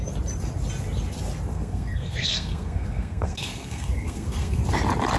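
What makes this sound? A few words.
tarp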